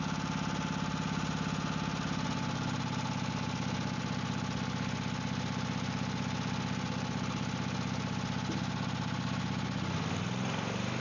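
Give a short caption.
Motor-driven pump running steadily, pushing liquid through a Liquid Controls M-7-1 positive-displacement flow meter and a master meter in a calibration run.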